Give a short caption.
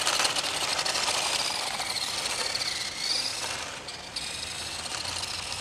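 Toy remote-control car's electric motor whining as the car drives off, the pitch rising and falling with the throttle.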